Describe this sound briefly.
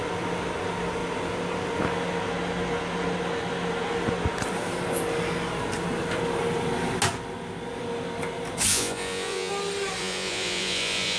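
Inside the restroom of a Long Island Rail Road M7 electric railcar: the car's steady hum and rushing noise, with a few sharp clicks, short hisses, and three brief pitched whines.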